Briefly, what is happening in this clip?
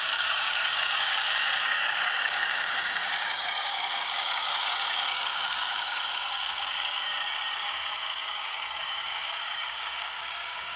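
Bowser Alco RS-3 model locomotive running along the track with a steady mechanical rattle and clatter of wheels and gears.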